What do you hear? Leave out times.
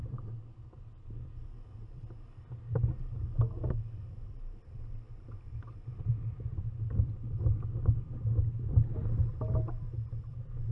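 Wind buffeting the microphone and choppy sea water slapping against a plastic fishing kayak's hull: a steady low rumble with frequent short knocks and splashes.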